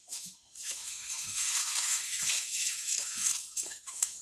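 Water poured from a plastic bucket into a bowl of cut yam pieces coated in wood ash, splashing steadily for about three seconds before the pour stops.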